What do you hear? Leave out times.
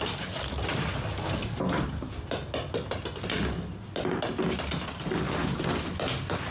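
A ferret scampering on a wooden floor.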